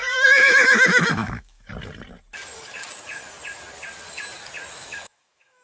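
Horse whinnying: one long neigh lasting about a second and a half, wavering quickly in pitch and falling away at the end.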